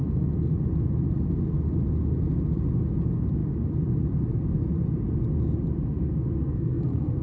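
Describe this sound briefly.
Steady low rumble of a Boeing 737-800's CFM56-7B turbofan engines and rushing air, heard from inside the passenger cabin over the wing while the airliner climbs after takeoff.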